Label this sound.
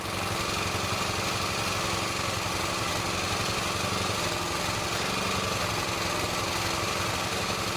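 engine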